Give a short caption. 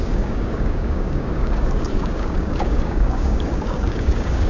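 Wind buffeting the microphone, a steady low rumble, over lake water washing against a concrete pier.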